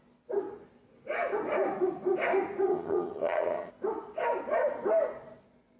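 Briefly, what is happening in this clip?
Dogs barking at a cougar to drive it off.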